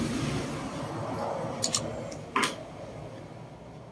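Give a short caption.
A cardboard gift box being handled and opened.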